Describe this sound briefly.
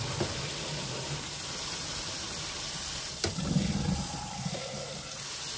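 Kitchen sink spray faucet running onto blanched bomdong (Korean spring cabbage) leaves in a stainless mesh colander.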